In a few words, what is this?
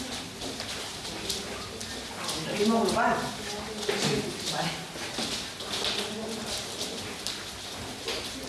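footsteps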